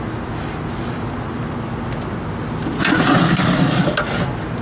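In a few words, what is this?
smoker rack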